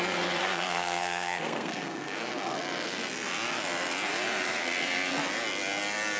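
Several motocross bikes' engines running hard at once, revving up and down in pitch as the riders accelerate out of corners and over jumps.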